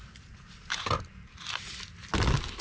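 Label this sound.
metal parts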